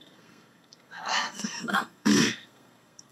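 A woman clearing her throat: a breathy rasp, then a short, sharp clear about two seconds in, followed by a brief breath near the end.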